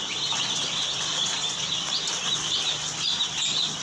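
Hundreds of day-old broiler chicks peeping all at once: a dense, unbroken chorus of short, high cheeps.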